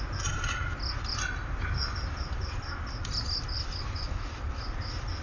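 Night insects, crickets, chirping: a steady train of short high-pitched chirps, about five a second, in runs with brief gaps.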